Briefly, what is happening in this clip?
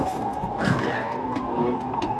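A steady high whine that wavers slightly in pitch, with a lower steady hum beneath it and scattered light clicks.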